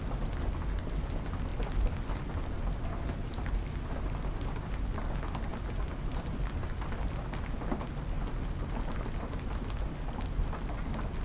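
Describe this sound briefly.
Hard, near-freezing spring rain falling steadily: a dense hiss of countless drops striking, with sharp individual drop hits scattered all through.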